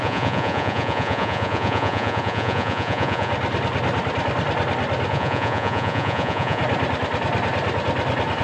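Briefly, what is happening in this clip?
Small wooden fishing boat's engine running steadily at low trolling speed, an even unchanging hum.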